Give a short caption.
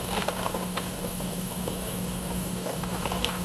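Heavy rain pattering steadily, with many sharp drops ticking close by, over a steady low hum.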